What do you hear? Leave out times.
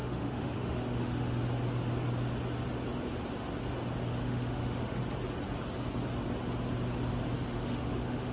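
Steady low hum of a Kawasaki & Nippon Sharyo C751B metro train standing at the platform with its doors open, its onboard equipment running.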